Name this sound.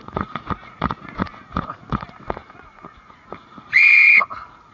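referee whistle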